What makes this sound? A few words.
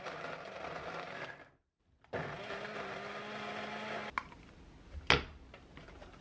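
blender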